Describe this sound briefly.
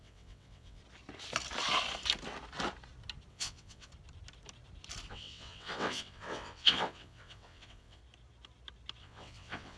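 Scattered taps, knocks and short scrapes of hand tools handled on a plywood sheet: a tape measure, pencil and straightedge picked up and set down on the board.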